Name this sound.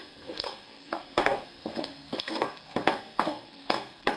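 spoon and bowl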